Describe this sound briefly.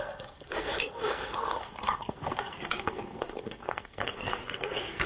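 Close-miked chewing of spicy tteokbokki rice cakes in sauce: wet, sticky mouth sounds with many sharp, irregular clicks and smacks.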